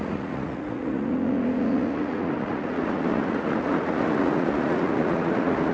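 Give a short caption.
Supermoto motorcycle engine running on the move, its note rising and dropping in pitch with the throttle, over a steady rush of wind and road noise.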